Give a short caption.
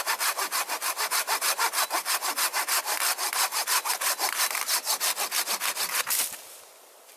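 Small camping hand saw cutting through a thin fallen pine log in quick, even back-and-forth strokes.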